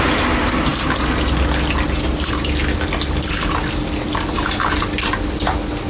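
Hot water poured in a thin stream from an electric kettle into a stainless steel bowl of sea bream pieces, splashing and trickling with scattered droplet ticks and slowly getting quieter. The fish is being scalded to remove its odour.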